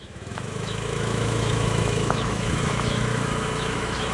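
Small motor scooter engine running steadily as the scooter rides off, fading in over the first second or so.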